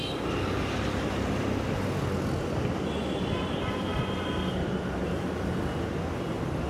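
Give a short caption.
Steady traffic noise heard from a moving motorcycle in dense city traffic: a constant rumble of engines and tyres from the bike, buses, cars and scooters around it.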